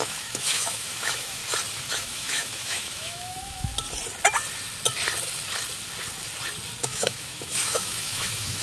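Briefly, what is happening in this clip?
Metal spatula scraping and knocking against a steel karai as a spice paste (masala) is stir-fried down in oil, over a steady sizzle. The strokes come irregularly.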